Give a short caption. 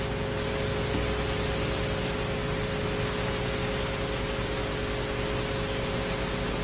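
Steady hiss with a faint constant electrical hum: the background noise of an old videotape recording.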